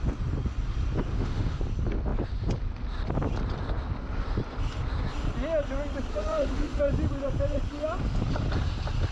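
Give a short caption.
Mountain bike ridden fast downhill: heavy wind buffeting on the camera microphone over the rumble and rattle of tyres on dirt and gravel.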